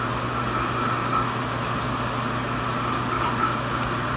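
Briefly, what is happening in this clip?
Steady low hum and rushing water of a reef aquarium's circulation pumps running.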